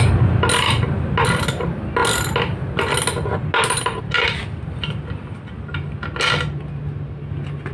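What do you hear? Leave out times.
Sharp metallic clinks from the Suzuki Multicab transmission as its aluminium case is rocked by hand against the exposed gears and shafts.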